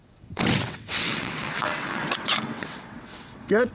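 A single shot from a Sig Sauer Cross bolt-action rifle about half a second in, followed by a rolling echo that fades over about two seconds. A few sharp clicks come during the echo.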